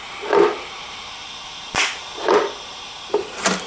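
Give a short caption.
TIG torch striking short tack-weld arcs on stainless steel, in four pairs.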